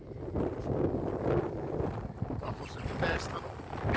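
Wind buffeting the microphone in a steady low rumble, with people talking in the background.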